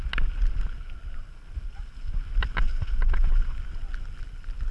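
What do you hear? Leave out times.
Mountain bike descending a rocky dirt trail, heard from a bike-mounted camera: wind buffeting the microphone with a steady low rumble, and frequent sharp irregular clicks and clatters as the bike rattles over rocks and bumps.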